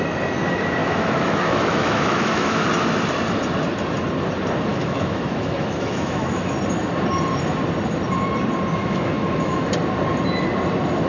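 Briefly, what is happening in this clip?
Freight train of covered hoppers and autorack cars rolling past on an elevated track: a steady, loud wheel-on-rail rumble.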